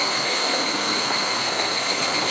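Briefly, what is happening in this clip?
Chorus of higurashi (evening cicadas, Tanna japonensis) calling together, a steady overlapping high ringing, over the even rush of a small forest stream and waterfall.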